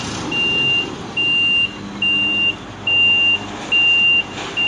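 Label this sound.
mobile crane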